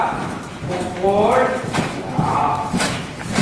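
Hoofbeats of a horse cantering on the soft footing of an indoor riding arena, with a person's voice calling out twice in the first half.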